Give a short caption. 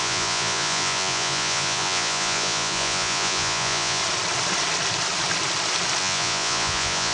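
Shallow moorland stream running over stones in a narrow stone-lined channel.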